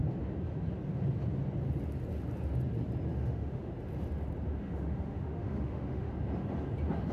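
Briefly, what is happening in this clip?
New York City subway N train running at speed, heard from inside the car: a steady low rumble with a few sharp wheel clicks scattered through it.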